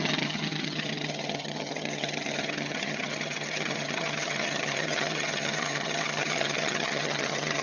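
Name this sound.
vibratory tumbler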